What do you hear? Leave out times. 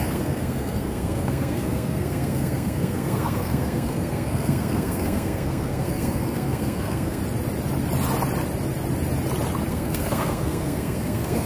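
Steady rushing noise of a muddy, swollen river flowing past a rocky bank.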